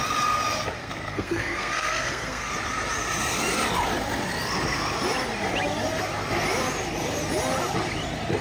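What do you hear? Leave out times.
Several small nitro engines of 1/8-scale RC truggies racing together, their overlapping pitches rising and falling as each revs up and lets off.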